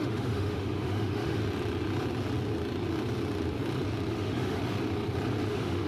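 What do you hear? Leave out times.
A pack of historic racing motorcycle engines running loudly together as the field pulls away from a Le Mans-style start.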